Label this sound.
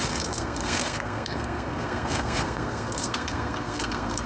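ambient noise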